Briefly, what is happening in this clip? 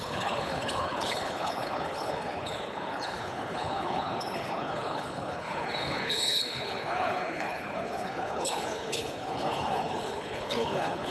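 Basketball game sounds in a large gym: a ball dribbled on the hardwood floor amid the echoing voices of players and spectators.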